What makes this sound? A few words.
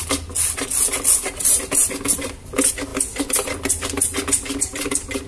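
spray bottle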